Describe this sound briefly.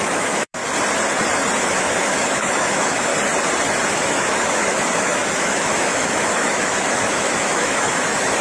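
Flowing water rushing steadily, an even, unchanging wash of noise.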